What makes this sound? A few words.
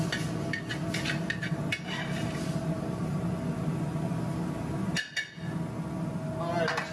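skillet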